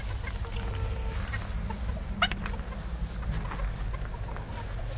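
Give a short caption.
Chickens clucking.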